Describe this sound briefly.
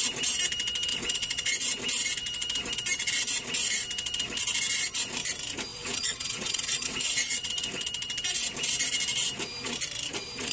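Compuprint 3056 dot matrix printer printing its settings page: the print head rattles in rapid, buzzing passes, one line after another, with short breaks between them.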